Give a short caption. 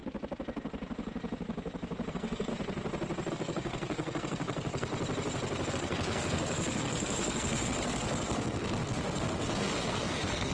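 Boeing CH-47 Chinook tandem-rotor helicopter approaching and passing low overhead, its rotors giving a rapid chopping blade slap.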